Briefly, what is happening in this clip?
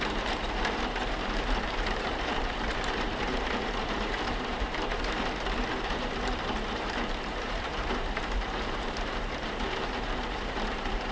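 Steady rain with a low hum beneath it.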